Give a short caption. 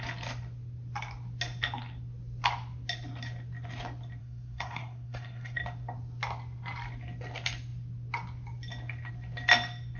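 Ice cubes dropped one at a time into a copper mug, each landing with a sharp clink that rings briefly.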